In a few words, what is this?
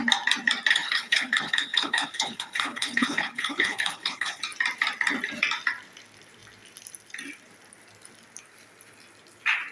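frying food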